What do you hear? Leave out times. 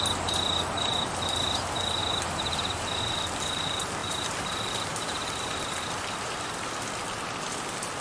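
Steady heavy rain falling on trees and grass.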